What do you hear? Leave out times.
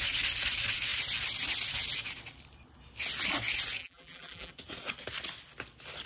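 Sandpaper rubbed quickly back and forth by hand along the steel blade of an old P.S. & W. Co. drawknife.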